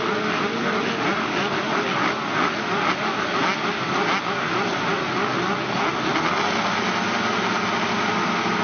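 A full gate of motocross bikes revving together at the start line, holding their engines high while they wait for the gate to drop. The exhaust smoke points to two-stroke engines. The pack's pitch climbs a little about six and a half seconds in.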